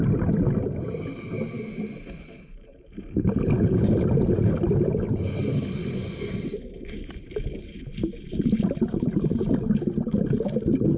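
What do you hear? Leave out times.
A scuba diver breathing through a regulator, heard underwater. The exhaled air bubbles out as a loud, low rumble in long bursts.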